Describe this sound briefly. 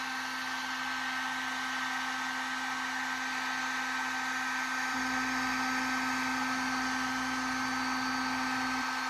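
Electric heat gun running steadily, its fan blowing hot air with a steady hum and a thin high whine over a rush of airflow.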